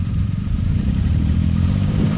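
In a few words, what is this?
car engine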